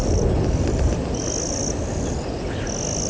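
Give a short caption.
Dusk bush chorus: a steady high insect trill.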